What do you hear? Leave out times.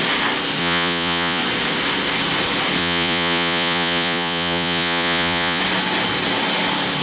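Black Max pressure washer running steadily while its spray wand blasts water across the roof of a motorhome, a continuous hiss with a steady high whine.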